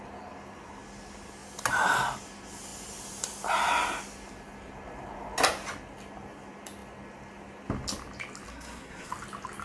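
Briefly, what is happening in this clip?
Water poured from a stainless-steel electric kettle into a glass bowl: a faint trickle with small clinks. Before it come two short rushing noises, a sharp glass clink and a thump as the bowl and kettle are handled.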